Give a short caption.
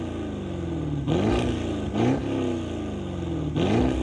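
Porsche 958 Cayenne Turbo's twin-turbo V8 through a valved Fi Exhaust catback and catless downpipes, blipped in about ten quick free revs, with a sharp crack near the top of many of them.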